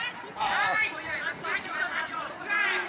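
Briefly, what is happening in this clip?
Men's voices shouting short calls across a football pitch, several in a row.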